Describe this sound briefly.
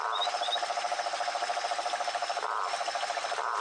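Frogs calling.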